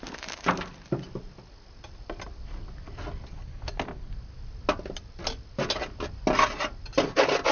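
Metal tongs clinking and scraping against a charcoal chimney starter as hot charcoal briquettes are picked out and set on a cast-iron Dutch oven lid, a string of sharp clicks that gets busiest near the end. Wind rumbles on the microphone underneath.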